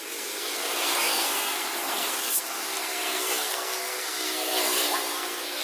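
An engine running steadily, growing louder about half a second in.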